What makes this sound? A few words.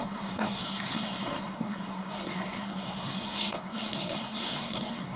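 room noise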